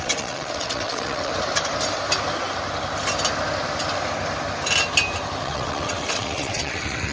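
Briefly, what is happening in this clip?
Large wheeled tractor's diesel engine running steadily at idle, with scattered clinks and scrapes of shovels on asphalt.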